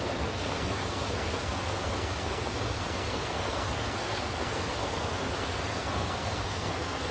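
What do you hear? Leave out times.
Heavy tropical downpour pouring onto open swamp water, a steady, even hiss of rain.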